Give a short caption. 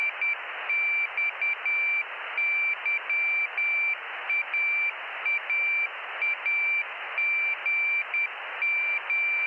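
Morse code (CW) telemetry beacon from the Jugnu cubesat received by radio: a single high-pitched tone keyed in dots and dashes over steady receiver hiss.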